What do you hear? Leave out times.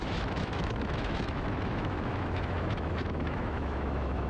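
Motorcycle on the move, its engine and road noise buried under steady wind buffeting on the microphone.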